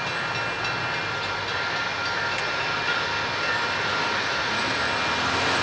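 Amtrak GE Genesis diesel locomotive approaching, its engine sound growing steadily louder over the last couple of seconds.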